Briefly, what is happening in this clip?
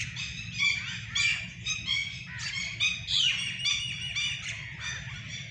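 Mynas calling.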